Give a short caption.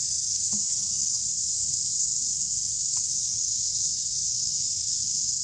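Steady, high-pitched chorus of insects droning without a break, with a few faint short calls over it.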